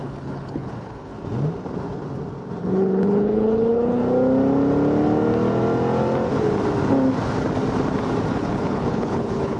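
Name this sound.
car engine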